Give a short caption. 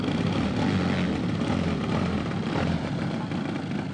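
Engine of a large radio-controlled Extra 330SC aerobatic plane running steadily at low throttle.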